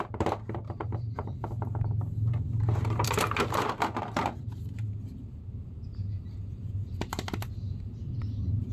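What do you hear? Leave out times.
Plastic action figures being handled over a clear plastic bag: crinkling plastic and many sharp little clicks and knocks of the hard plastic figures.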